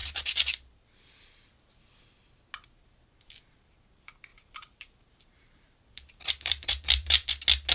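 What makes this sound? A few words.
pen on paper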